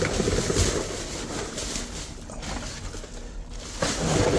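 Black plastic trash bags rustling and crinkling in uneven bursts as gloved hands dig through them and shift boxes inside a dumpster.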